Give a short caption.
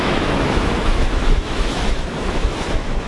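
Ocean surf breaking and washing over shoreline rocks, with wind rumbling heavily on the microphone.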